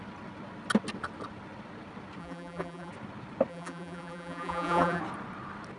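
Light plastic clicks and knocks from a brake-fluid suction bleeder's tube and cup being handled at the master cylinder reservoir, a quick cluster about half a second in and single clicks after. About four and a half seconds in, a rushing noise swells and fades over a second or so.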